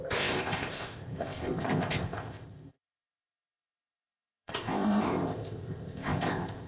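A metal sheet pan of squash slides onto an oven rack and the oven door is shut. After a short silence, the oven door is opened and the pan is drawn out over the rack with a clatter.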